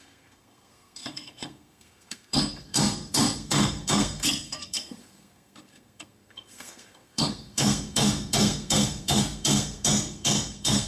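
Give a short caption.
Hammer blows on a drift, knocking a pinion bearing race out of a Dodge 9 1/4 axle housing. Sharp ringing metal strikes come in short quick runs.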